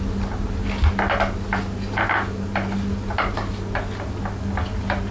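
Sliced raw potatoes being laid by hand in a glass baking dish: a string of irregular light clicks and taps as the slices touch the glass and each other, over a steady low hum.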